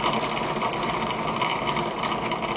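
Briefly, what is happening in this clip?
Food processor motor running steadily, its blade churning a thick mix of frozen banana chunks, dates and carob powder. The mix has stopped turning over, so the blade spins with little happening and the mixture needs pushing back down onto it.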